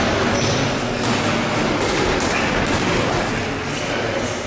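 Boxing gloves landing in a sparring exchange: several dull thuds spread over a few seconds, the first right at the start.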